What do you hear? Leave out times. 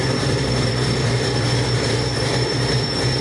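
Ford 427 stroker small-block V8, built on a 351 Windsor block with a Holley carburettor, on an engine dyno.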